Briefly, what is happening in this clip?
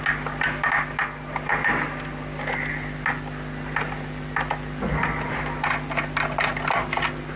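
Small screwdriver unscrewing the screws from a plastic extension box's back cover: irregular clicks and ticks of the tip, screws and fingers against the plastic casing, over a steady low hum.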